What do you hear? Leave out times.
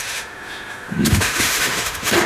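Paper towel rubbing and wiping over a shotgun's metal receiver, a soft scuffing sound.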